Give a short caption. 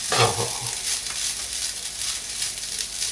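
A metal spoon stirring and scraping fried rice in a frying pan, with a faint sizzle from the pan on a still-hot hob.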